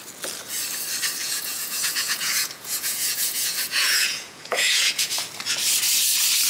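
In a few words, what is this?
rag wiping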